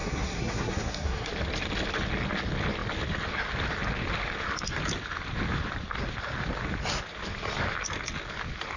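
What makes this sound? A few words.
wind noise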